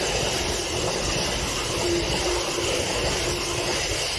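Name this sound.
freight train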